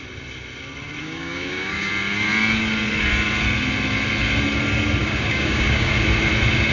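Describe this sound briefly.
Snowmobile engine running at a slow pace.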